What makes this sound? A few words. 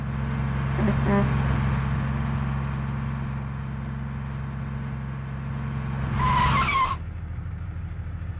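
bus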